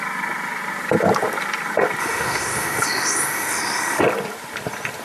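Dolphin whistling: a high whistle that swoops up and down twice in the middle, over a steady hum with a few sharp knocks.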